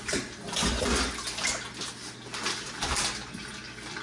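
A raw turkey being handled in a stainless steel kitchen sink: a series of irregular wet rustles and knocks, the loudest with a dull thud about a second in.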